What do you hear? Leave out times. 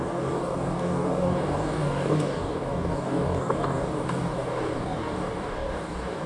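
Knobby fat-bike tires humming steadily on asphalt as the bike rolls along, under wind noise on the microphone, with a few faint ticks.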